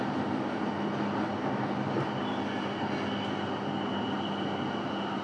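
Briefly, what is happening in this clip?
Interior running sound of a JR East E233-series electric train's motor car: a steady rumble of wheels on rail and traction motors at speed.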